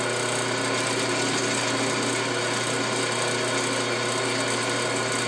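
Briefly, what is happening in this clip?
Drill press running with a step drill cutting through the steel of a lower control arm without a pilot hole: a steady motor hum under a loud grinding, scraping cut.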